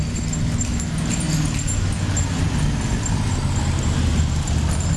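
Two-dog sulky rolling along concrete pavement: a steady low rumble from the cart's tyres and frame, with light metallic jingling and clinking throughout.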